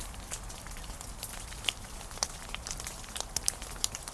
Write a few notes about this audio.
Following a misty, drizzly morning recorded rain drops falling from an Oak tree onto damp ground. Some higher pitched sounds are drops falling onto a metal gate. Tascam DR-05 built-in microphone.